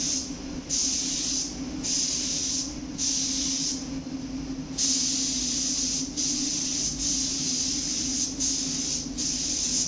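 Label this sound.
spray gun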